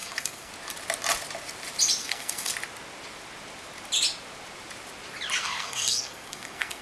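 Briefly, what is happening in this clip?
Small pet parrots chirping: short, high, squeaky chirps scattered throughout.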